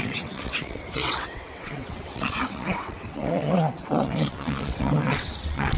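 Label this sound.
dog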